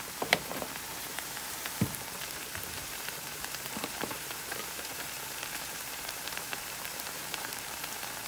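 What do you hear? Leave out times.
Ground beef and chopped onion sizzling steadily in a frying pan, with a wooden spoon knocking and scraping against the pan now and then as the mixture is stirred.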